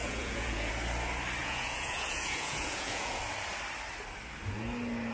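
Car traffic on a wet road: tyres hissing on the wet asphalt over a low steady rumble of engines. A short low whine, falling slightly in pitch, comes about four and a half seconds in.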